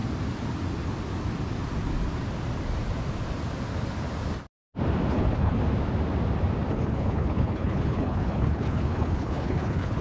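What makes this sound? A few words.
waterfall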